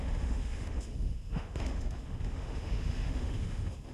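Downhill mountain bike rolling fast over a rough dirt trail: a steady rumble of wind on the GoPro microphone and tyres on dirt, with a few sharp knocks and rattles from the bike over bumps.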